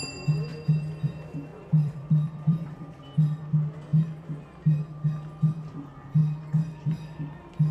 Soundscapes > Urban
Loud India (Baby don't cry)
Sound recorded in India where I explore the loudness produced by human activity, machines and environments in relation with society, religion and traditional culture.